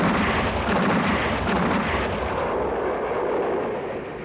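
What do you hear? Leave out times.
Naval battle sounds: a continuous rumble of explosions and gunfire, broken by several sudden heavier blasts of bombs and anti-aircraft shells.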